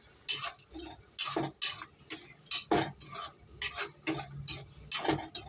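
Steel spoon clinking and scraping against a black kadai while stirring prawns in masala, in quick irregular strokes about two or three times a second.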